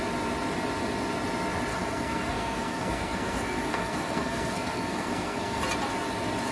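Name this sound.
machinery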